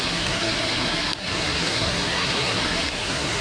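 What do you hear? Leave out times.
Cabin noise inside a Boeing 777-300ER: a steady rumble and hiss with the GE90 turbofans at low power.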